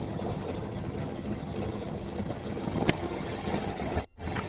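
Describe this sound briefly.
Saag of mustard greens, spinach and fenugreek simmering in a steel pot, with a faint, even bubbling and crackle.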